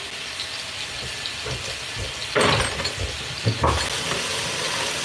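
Raw chicken breasts sizzling in hot olive oil in a square copper skillet, a steady frying hiss. Two sharp knocks come about a second and a half apart midway through.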